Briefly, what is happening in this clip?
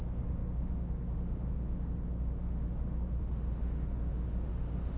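Scania S450 truck's six-cylinder diesel engine and road noise heard inside the cab while driving.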